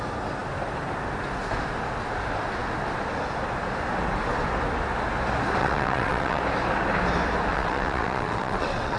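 Steady low rumble of traffic noise, swelling a little in the middle of the stretch and easing near the end.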